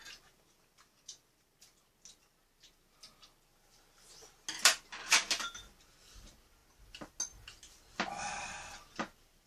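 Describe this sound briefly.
Chopsticks and spoons clinking against a frying pan, bowls and a metal tray.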